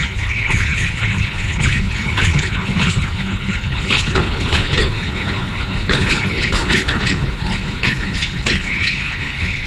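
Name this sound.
level crossing signal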